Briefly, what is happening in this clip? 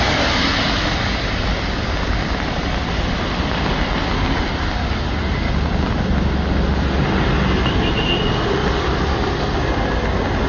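Steady city traffic on a wet road: engines rumbling and tyres hissing on the wet surface.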